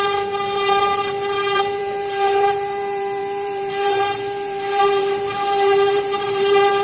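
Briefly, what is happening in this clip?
CNC router spindle whining at a steady high pitch while its V-bit carves a wooden door panel, with the rasp of the cut running underneath.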